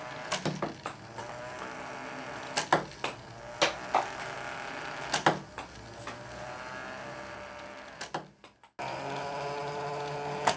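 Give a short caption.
Small DC motors spinning the two toy wheels of a homemade ping-pong ball pitching machine, a steady whine that sags in pitch and recovers each time a ball is fed between the wheels and shot out with a sharp click. This happens several times.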